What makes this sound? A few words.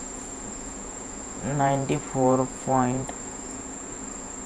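whine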